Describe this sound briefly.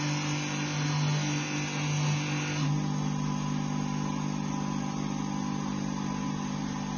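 Bench grinder motor running steadily while a hook knife is honed on its felt wheel charged with abrasive paste.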